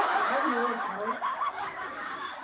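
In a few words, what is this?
laughter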